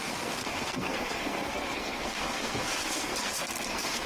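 A 1400-watt electric steamer boiling hard, with steam rushing out of its open brass outlet as a steady, even hiss.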